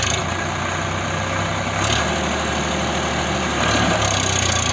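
Eicher 551 tractor's three-cylinder diesel engine running hard under load as its log-fitted rear wheels churn in deep mud to free the stuck tractor. It comes up sharply at the start and pulls louder again about two seconds in and near four seconds in.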